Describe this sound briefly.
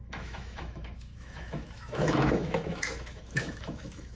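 Pop Rocks popping candy crackling and fizzing in open mouths as a faint, steady crackle.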